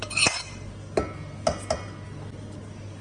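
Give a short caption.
Metal spoon clinking and scraping against a ceramic plate while scraping mashed banana off it.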